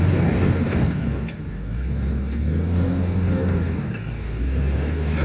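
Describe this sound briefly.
Diesel engine of a JCB 432 wheel loader running under load as it pushes and levels gravel with its bucket. Its pitch wavers with the work and the engine speed drops briefly several times, about five dips, before picking up again.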